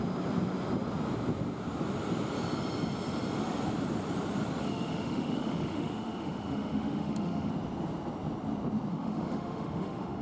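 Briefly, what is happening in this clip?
A Class 450 Siemens Desiro electric multiple unit pulling away and accelerating past. Its traction motors whine in steady tones that climb slowly in pitch as it gathers speed, over a continuous low running rumble.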